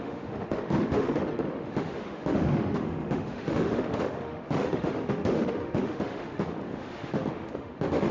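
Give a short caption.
Dense, continuous barrage of fireworks: many overlapping bangs and crackles from aerial shells bursting, with no pause.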